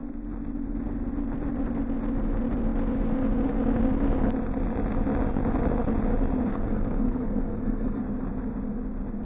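A motor vehicle passing, its steady engine hum and road noise swelling over several seconds, loudest about midway, then fading.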